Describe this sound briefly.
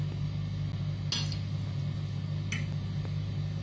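Knife and fork clinking against a plate while cutting up an omelette: a few separate sharp clinks.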